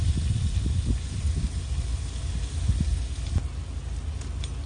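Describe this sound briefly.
Sizzling as a string barbecue mop dabs vinegar-butter mop sauce onto chicken over a hot charcoal kettle grill: a knock.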